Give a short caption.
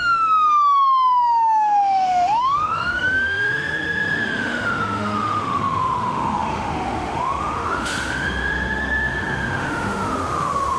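Emergency vehicle siren on a slow wail.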